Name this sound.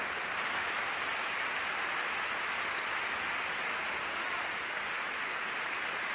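applause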